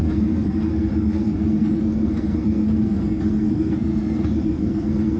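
Steady cabin drone of a Boeing 777-300ER with its GE90 engines idling on the ground, heard from inside the cabin: a low rumble under a constant two-note hum.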